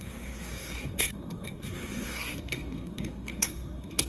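Y-shaped vegetable peeler drawn down a zucchini, shaving off thin ribbons: faint, repeated slicing strokes, with sharp ticks about a second in and near the end.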